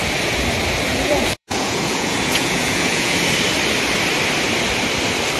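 Steady rushing noise of water, even and unbroken except for a brief dropout about one and a half seconds in.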